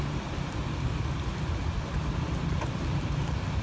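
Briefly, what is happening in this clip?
Steady rain falling, with a few scattered drop ticks, over a low rumble.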